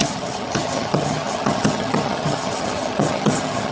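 Chalk writing on a blackboard: a string of light, irregular taps and clicks as each stroke of an equation is made.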